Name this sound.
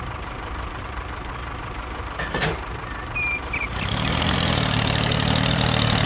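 toy tractor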